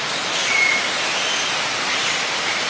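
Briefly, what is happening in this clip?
Steady outdoor hiss of tropical ambience.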